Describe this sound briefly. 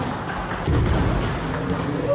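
Table tennis ball clicking off bats and the table during a rally, a few sharp taps, with people's voices in the hall.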